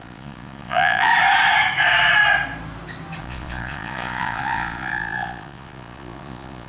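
A rooster crowing twice: a loud crow about a second in, then a fainter one a couple of seconds later, over a low steady hum.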